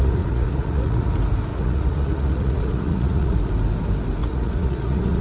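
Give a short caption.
Steady low background rumble with no clear events, even in level throughout.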